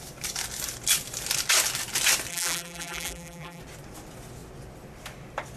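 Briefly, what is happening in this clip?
Baseball trading cards being flipped and shuffled by hand.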